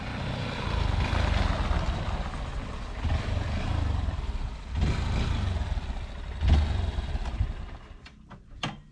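Honda XR190 motorcycle's single-cylinder engine running on the move under a rush of wind noise; the sound drops away about seven and a half seconds in, with a few short knocks near the end.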